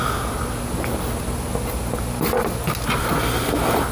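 Cardboard box being handled and turned over in the hands: a cluster of light taps and rustles in the second half, loudest about two seconds in, over a faint steady hum.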